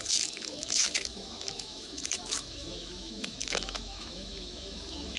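Small sweet wrapper crinkling as it is unwrapped by hand, in four or five short, sharp rustles.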